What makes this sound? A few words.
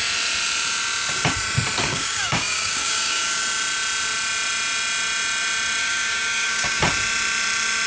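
rotary tool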